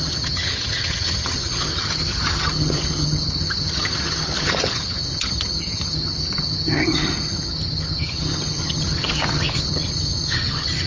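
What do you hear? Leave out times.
Insects calling steadily in the woods.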